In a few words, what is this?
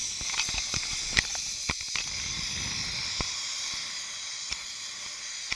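zip line trolley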